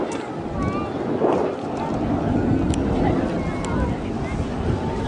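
Steady rumbling roar of the BAC Jet Provost T.3A's Rolls-Royce Viper turbojet as it flies its display, mixed with wind on the microphone.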